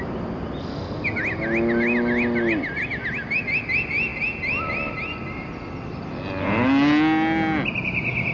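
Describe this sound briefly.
Small birds chirping throughout in short, quick notes.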